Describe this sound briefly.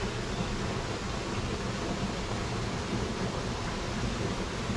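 Steady rushing of flowing river water, an even hiss with no breaks or distinct events.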